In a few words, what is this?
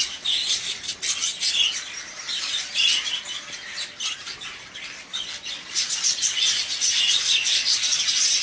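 budgerigar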